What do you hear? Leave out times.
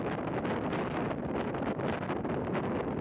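A military troop-carrier truck's engine running steadily, with low hum.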